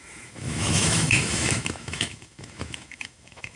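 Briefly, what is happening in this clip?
Puppy chewing on a plastic ballpoint pen: faint, scattered clicks and gnawing of teeth on plastic.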